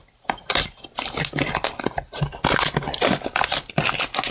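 Cardboard trading-card blaster box being torn open and handled by hand: irregular tearing, crackling and crinkling of cardboard and packaging.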